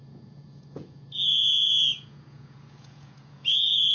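A whistle blown in two long, steady blasts, the first about one and a half seconds in and the second near the end. A light tap comes just before the first blast.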